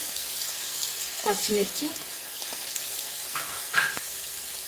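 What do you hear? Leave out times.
Chopped onions frying in hot oil in a pan, sizzling steadily, while a spatula stirs them and scrapes against the pan now and then.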